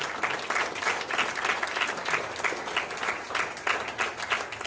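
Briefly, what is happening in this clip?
Audience applauding.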